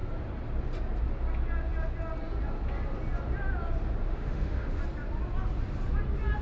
Brussels, Rue de la Vierge Noire, Parking 58, Occupy Brussels.
A soundwalk in the demonstration, then up on the roof of the parking 58, air conditionning system and back in the street.